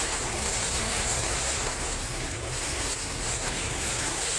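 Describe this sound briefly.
Wind buffeting the microphone over choppy tidal-rip water, heard from a small boat. A steady rushing noise with no single event standing out.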